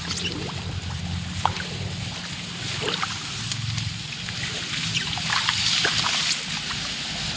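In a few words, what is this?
wind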